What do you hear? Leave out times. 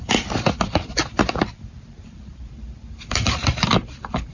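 Plastic DVD case being handled, opened and shut.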